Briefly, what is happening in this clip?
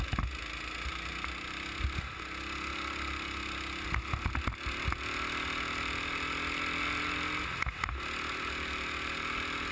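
Go-kart engine running hard on a lap.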